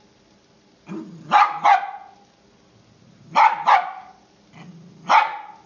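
Pomeranian barking in three bouts: two barks, then two more, then a single bark near the end. The barks are warning barks at a millipede on the ground in front of it.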